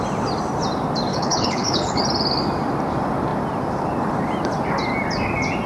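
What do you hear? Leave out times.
Suburban outdoor ambience: a steady background hum of distant noise, with birds chirping and calling on and off throughout.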